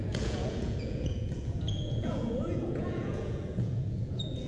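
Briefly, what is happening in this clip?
Badminton play in a large, echoing gym: repeated sharp racket strikes on shuttlecocks, short squeaks of sneakers on the hardwood floor, and players' voices in the background.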